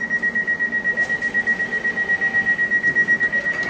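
Door warning beeper on a Bombardier Class 720 electric train: a single high-pitched tone pulsing rapidly and evenly, which stops near the end.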